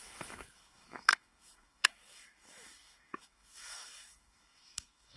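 Footsteps crunching through snow at an uneven pace, with a few sharp clicks among them.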